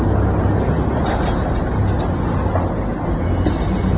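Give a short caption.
CNC flat-bar pipe clamp bending machine running with a steady low hum while it bends steel strip into clamps.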